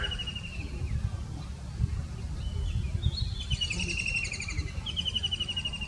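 White-throated kingfisher calling: three fast rattling trills that fall in pitch, one at the start and two longer ones in the second half.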